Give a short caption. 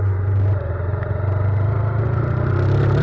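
Engine of the vehicle being driven, running loud and close, its pitch rising and falling with the throttle.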